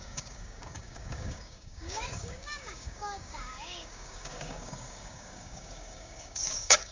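Skateboard wheels rolling over a concrete skate bowl, a low steady rumble. Near the end comes a single sharp clack, the loudest sound.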